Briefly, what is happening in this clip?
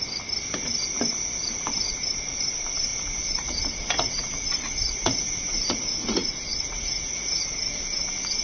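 Crickets chirping steadily, a fast even pulsing.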